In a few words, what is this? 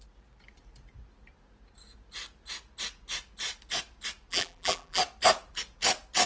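aerosol spray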